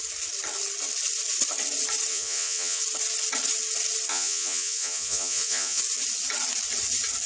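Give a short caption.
Chopped onions sizzling steadily in hot vegetable oil in a non-stick kadai, stirred with a wooden spatula that adds small scraping clicks against the pan.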